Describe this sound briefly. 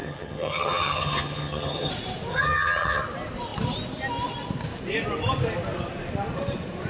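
Basketball bouncing on a hard outdoor court during play, with players calling out to each other.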